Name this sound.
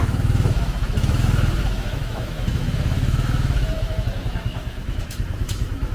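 motor scooter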